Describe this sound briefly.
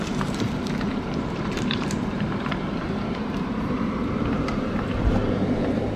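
Battered cuttlefish pieces deep-frying in hot oil in a saucepan, with a dense crackling sizzle.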